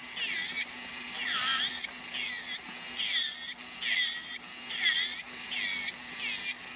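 Electric nail drill with a cylinder bit running, a steady motor hum under a gritty grinding as the bit is worked over a fingernail near the cuticle. The grinding comes in repeated passes, about one a second, its pitch shifting as the bit bears on the nail.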